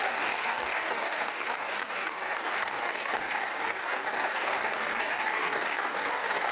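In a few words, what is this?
applause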